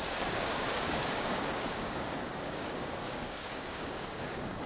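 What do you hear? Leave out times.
Steady rushing wind over the airframe and onboard camera microphone of a hotliner RC glider in flight, with no motor tone.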